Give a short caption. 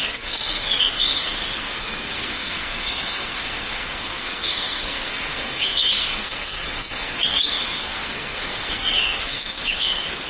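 Small birds chirping and twittering in many short, varied calls over a steady background hiss.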